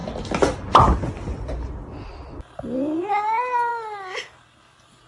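Two knocks about half a second apart, the second one loud. Then a cat's single long meow, rising and then slowly falling in pitch, that cuts off near the end.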